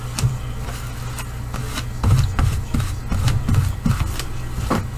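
VersaMark ink pad dabbed and rubbed onto a chipboard bookmark: faint scuffing and a few light clicks, with a run of soft dull taps about two seconds in that lasts about two seconds.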